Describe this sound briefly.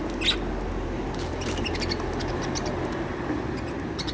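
Budgerigars giving short, high chirps.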